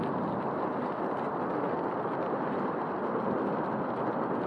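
Steady, even rushing noise of a bicycle being ridden: wind and tyre noise while cycling on a wintry paved path.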